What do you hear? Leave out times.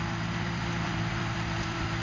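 New Holland tractor diesel engines running under load, with a trailed JF forage harvester chopping grass and blowing it into a silage trailer alongside. The result is a steady drone.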